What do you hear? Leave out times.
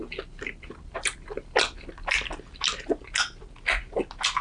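A person chewing a mouthful of steamed dumpling close to the microphone.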